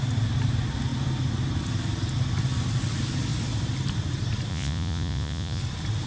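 Steady low hum of an idling engine, with a faint steady high-pitched whine above it and a few faint clicks.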